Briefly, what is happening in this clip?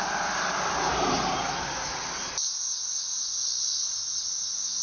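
Cars passing on a road, one sweeping by with a falling pitch, over a steady high chorus of insects. The sound changes abruptly several times.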